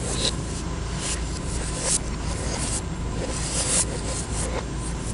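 Recording of rain played backwards: a steady hiss of rain with irregular swells that build up and then cut off sharply.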